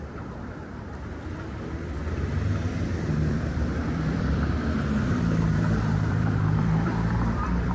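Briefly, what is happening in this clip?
Steady city traffic noise.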